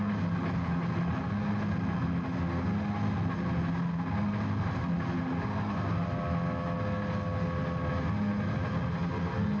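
Live blues-rock trio of electric guitar, bass and drums playing an instrumental passage, with a dull, bass-heavy sound. Sustained guitar notes ring out a little past the middle.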